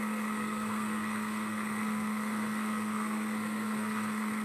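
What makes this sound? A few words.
blender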